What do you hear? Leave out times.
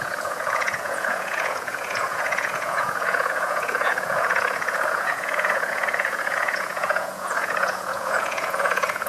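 A dense chorus of many small frogs calling over one another in a steady, pulsing din, a sound that can pass for a flock of sandhill cranes or for something mechanical.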